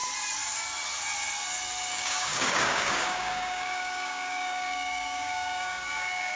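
Workshop machinery running with a steady whine of several held tones over a bright hiss, swelling into a louder rush about two seconds in.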